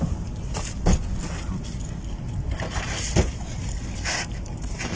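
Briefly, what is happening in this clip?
Irregular knocks and thumps of wrapped brick-shaped packages being pulled out of a hidden compartment under a bus floor and handled, about six sharp ones spread out.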